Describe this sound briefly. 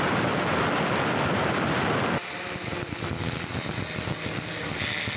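Angle grinder grinding weld beads off a steel axe head, a loud steady grinding with a high whine.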